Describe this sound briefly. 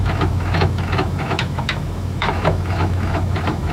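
Sony three-head cassette deck ticking rapidly and unevenly from its tape transport, over a low steady hum. The ticking is the fault the deck is showing.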